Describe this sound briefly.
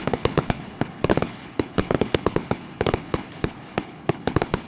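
Large fireworks display.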